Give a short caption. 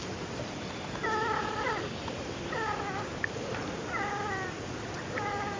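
Domestic cats caterwauling during mating: a string of short, repeated calls over a lower, wavering yowl.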